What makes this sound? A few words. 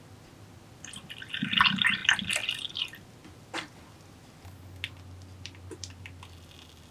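liquid pouring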